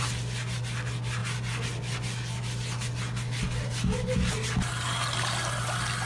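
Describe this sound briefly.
Bathroom sink being cleaned: a few short hissing bursts.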